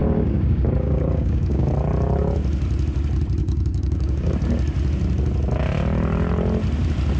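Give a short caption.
ATV engine revving hard in repeated bursts.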